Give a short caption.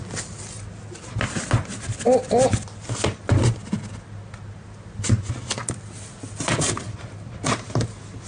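Scattered, irregular light taps, knocks and scratches on a cardboard box as a cat bats with its paw at a feather toy popping up through holes in the box.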